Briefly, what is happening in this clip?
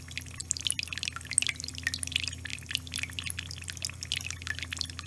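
A thin stream of water trickling into a ceramic bowl of water from a quarter-inch supply line, a fast, continuous patter of small splashes, with a low steady hum underneath. The automatic refiller's valve is still open and the bowl is filling up toward its level sensor.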